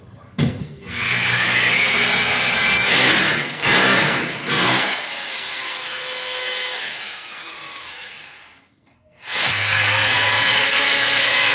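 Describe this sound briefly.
Corded power drill boring holes into the wall for cabinet mounting brackets.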